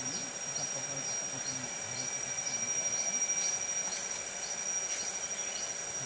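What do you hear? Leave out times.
Forest insects.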